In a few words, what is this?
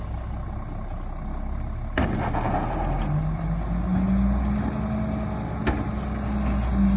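garbage truck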